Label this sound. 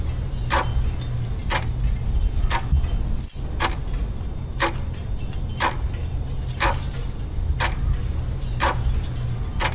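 clock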